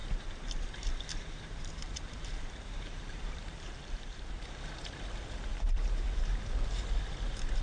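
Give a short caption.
Wind rumbling on the camera microphone over sea water washing among breakwater rocks.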